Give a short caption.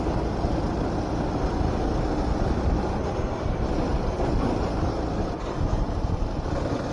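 Four-stroke rental go-kart engine heard onboard at racing speed, its pitch rising and falling slowly, over heavy rumble and noise.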